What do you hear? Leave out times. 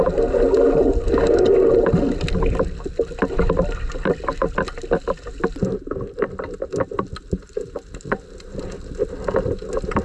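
Underwater sound picked up by a submerged camera.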